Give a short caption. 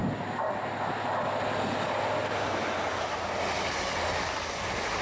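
High Speed Train (Class 43 diesel power car hauling Mk3 coaches) passing through the station at speed.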